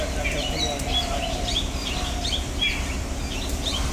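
Several small birds chirping and twittering in quick, scattered calls, over a low steady rumble.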